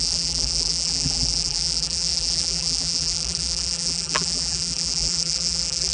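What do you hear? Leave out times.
Steady high-pitched chorus of insects, a continuous unbroken drone, with a few soft low bumps here and there.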